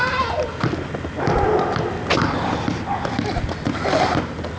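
A basketball bouncing on an asphalt driveway: a series of sharp, uneven thuds, with voices in between.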